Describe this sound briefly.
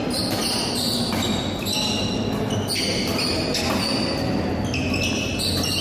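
Badminton doubles rally.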